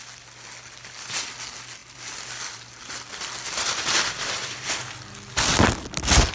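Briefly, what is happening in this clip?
Green plastic packing film (air-cushion wrap) crinkling and rustling as it is handled and pulled apart.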